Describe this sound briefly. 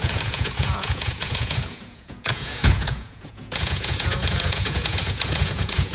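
1931 Royal 10 standard typewriter being typed on at speed, a rapid run of keystrokes with the type bars striking the platen.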